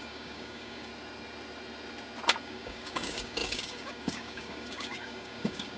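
Scattered knocks and clatter of household items being handled and moved, with a brief rustling scrape about three seconds in and sharp knocks near the start and end, over a faint steady hum.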